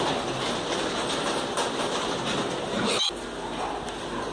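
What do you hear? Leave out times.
A pen of young piglets in a large pig barn: a continuous jumble of pig calls from many animals.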